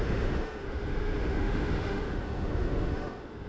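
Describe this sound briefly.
Hero Xpulse 200's single-cylinder engine running at road speed, with wind rushing over the microphone.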